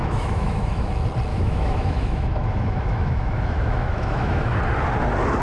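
Wind buffeting the microphone of a moving road bicycle, a steady low rumble mixed with tyre noise on the tarmac. Oncoming cars pass the bike, one near the start and another about five and a half seconds in.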